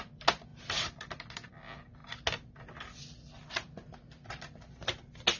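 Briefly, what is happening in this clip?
Cardstock being handled and cut on a paper trimmer: irregular sharp clicks and taps from the paper and the trimmer's rail and blade, with a few short scrapes, several much louder than the rest.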